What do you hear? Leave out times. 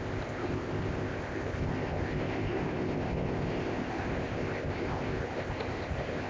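Shallow ocean surf washing in over sand and flat rocks at the shoreline.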